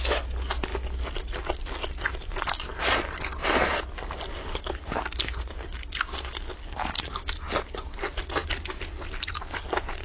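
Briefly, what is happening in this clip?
Close-miked mouth sounds of a person biting and chewing braised pork belly over rice: many short, irregular clicks and bites following one another without a break.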